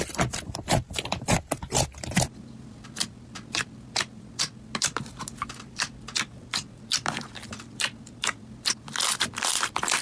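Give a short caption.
Hands squeezing and kneading slime, giving a dense run of sharp sticky clicks and little popping crackles as air pockets burst.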